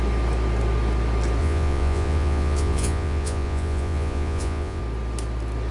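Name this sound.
lock pick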